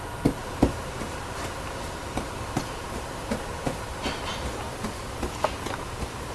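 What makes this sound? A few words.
pet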